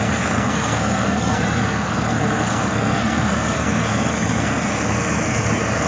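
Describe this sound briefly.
Tractor engine running steadily under load while driving a Farm Mate rotary mulcher whose spinning rotor shreds dry straw and stubble: a loud, even mechanical drone mixed with the rush of the blades through the straw.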